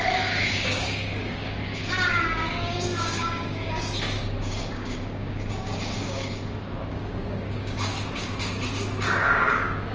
essen, porscheplatz, cafe
Inside a cafe, bakery. The sound of the coffee machine, dishes and people - recorded in the late afternoon.
Projekt - Stadtklang//: Hörorte - topographic field recordings and social ambiences